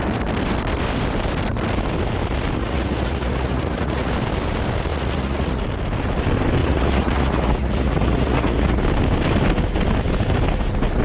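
G3 Sportsman 1810 aluminum bass boat underway at a steady cruise of about 18 mph, the run drowned in a steady wind rush over the microphone. The rush gets louder about six and a half seconds in.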